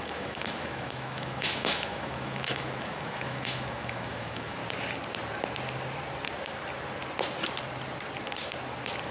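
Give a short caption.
Wood campfire crackling, with frequent irregular sharp pops.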